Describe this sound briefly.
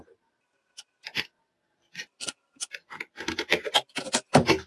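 Rusty old hand-cranked hammer drill being handled and taken apart on a workbench: scattered metal clicks and several short bursts of scraping and rattling as it is set in a bench vise and its corroded screws are worked loose.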